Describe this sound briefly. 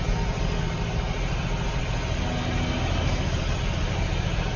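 Kenworth dump truck's diesel engine running steadily, heard from inside the cab as a low, even drone.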